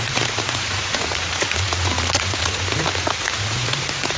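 Raindrops tapping irregularly on the fabric of a dome tent, heard from inside the tent, over a low hum that comes and goes.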